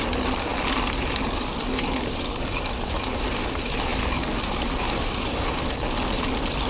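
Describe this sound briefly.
Mountain bike rolling over a loose dirt and gravel trail: tyres rumbling and crunching, the bike rattling over bumps, with wind buffeting the microphone.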